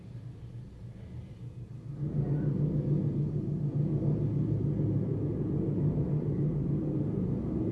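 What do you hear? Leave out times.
Outdoor ambience recorded through an apartment window and filtered in real time.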